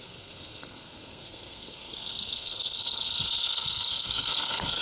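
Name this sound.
model steam locomotive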